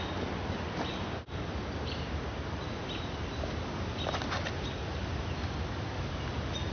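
Outdoor ambience: a steady low rumble with short high chirps, likely birds, repeating about once a second, and a couple of sharp clicks about four and a half seconds in.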